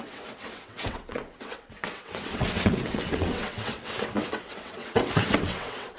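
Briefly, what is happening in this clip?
Styrofoam packing insert rubbing and scraping against the inside of a cardboard box as it is worked loose and lifted, with irregular scrapes and knocks.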